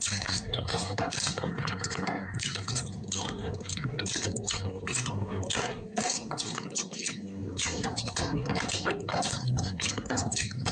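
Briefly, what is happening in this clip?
Close-miked chewing of a rice-and-curry meal: wet mouth clicks and smacks scattered irregularly throughout, over a steady low hum.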